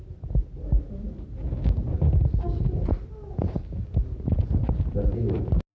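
Low rumbling handling noise with a series of sharp knocks and clicks on a tabletop, the loudest just before the end, and faint voices in the background.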